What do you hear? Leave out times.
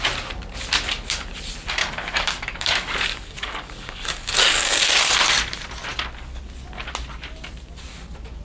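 Lined notebook paper being handled and turned: scattered crinkling and crackling.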